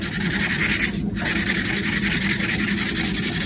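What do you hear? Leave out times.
Thin felt-tip marker scratching on paper in rapid back-and-forth colouring strokes, filling in a large area.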